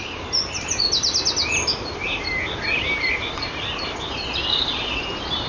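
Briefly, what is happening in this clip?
Several woodland songbirds singing in spring, overlapping whistled phrases and fast, evenly spaced trills one after another.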